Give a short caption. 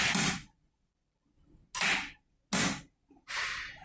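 Magnetic contactors on a star-delta starter board clacking in and out as its push buttons are pressed.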